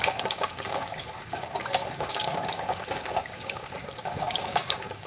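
Water splashing and dripping at a sink as a face is rinsed, in irregular splashes over a faint steady wash of water.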